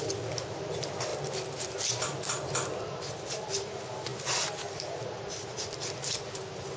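Kitchen knife blade shaving the surface of a peeled pineapple, a run of short crisp scrapes at irregular intervals, one louder stroke about one and a half seconds in. The strokes trim off leftover bits of green rind around the eyes.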